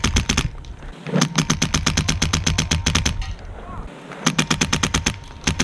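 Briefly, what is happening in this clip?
Airsoft rifle firing rapid full-auto bursts.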